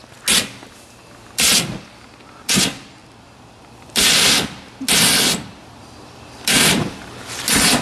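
Propane poofer firing in bursts of flame, each a short, noisy whoosh. Three quick puffs come about a second apart, then two longer blasts, then a run of quick puffs near the end.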